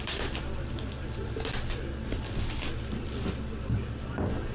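Rustling and crinkling of a sealed trading-card box's packaging as it is picked up and handled: several short rustles about a second apart, then a couple of light knocks against the table near the end.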